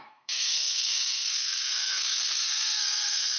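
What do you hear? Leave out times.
A few ringing hammer blows on a steel chisel against rusted castor-mounting bolts.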